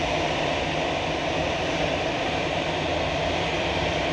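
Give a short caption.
Steady, loud jet noise from an Airbus A320 on the ramp during pushback, with a low steady hum from the pushback tug's engine underneath.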